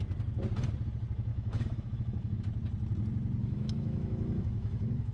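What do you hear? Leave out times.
ATV engine running steadily.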